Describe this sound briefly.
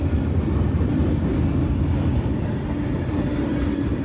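Mixed freight train's cars rolling past steadily: continuous rumble and clatter of steel wheels on the rails, with a steady squeal from the wheels running through it.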